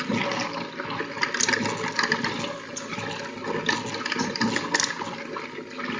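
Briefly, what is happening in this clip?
Toy tornado machine running on its strong fan setting: a steady rushing whir with irregular short clicks and ticks throughout.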